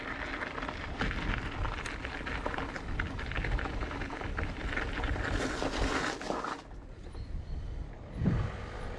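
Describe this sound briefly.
Mountain bike riding down a dirt trail: wind rushing over the microphone, tyres on dirt and gravel, and frequent knocks and rattles from the bike over bumps.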